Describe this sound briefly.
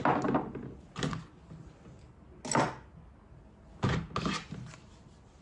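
Cosmetic bottles and jars being picked up and set down on a vanity table.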